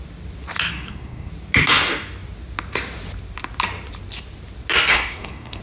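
Handling a small plastic slime capsule as yellow slime is squeezed out of it: about five short, sharp snaps and pops roughly a second apart, the loudest about one and a half seconds in.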